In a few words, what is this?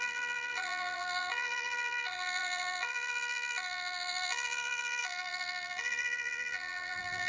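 ambulance siren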